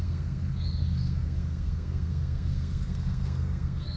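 Steady low outdoor rumble, with a songbird's short rising-and-falling chirp about a second in and again near the end.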